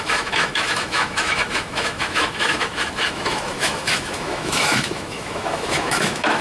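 Bicycle wheel axle nut being turned by hand onto its threaded axle against the spring washer: a run of faint small metal ticks and scrapes, with a few louder metal clicks near the end as the wrench is moved.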